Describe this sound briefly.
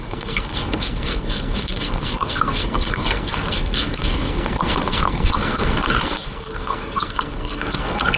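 Bubblegum being chewed and cracked close to the microphone.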